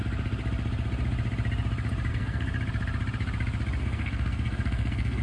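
Sailboat's engine running steadily under way, a low, even pulsing drone.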